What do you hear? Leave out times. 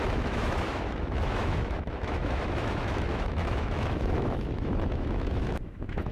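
Strong force 6 wind buffeting the microphone aboard a sailboat: a loud, gusting rumble.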